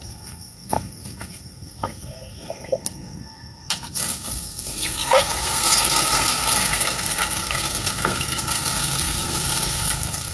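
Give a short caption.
Insects trilling.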